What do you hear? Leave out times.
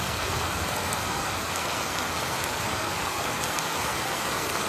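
Heavy rain falling steadily, an even hiss.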